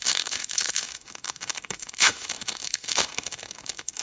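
Foil wrapper of a Japanese Pokémon booster pack crinkling and crackling in the hands as it is worked open, with sharper crackles about two, three and four seconds in.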